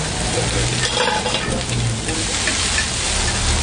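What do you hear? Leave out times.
Pork belly, bean sprouts, egg and sausage sizzling steadily on a hot flat steel griddle, with metal tongs and a spatula clicking and scraping on the steel now and then.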